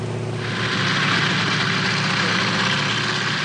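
Tank and military vehicle engines running steadily with a low hum, joined about half a second in by a steady rushing noise.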